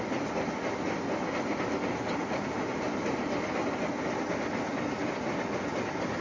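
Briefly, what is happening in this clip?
Kubota combine harvester running steadily while its unloading auger pours grain, a dense even mechanical rattle with a hiss over it.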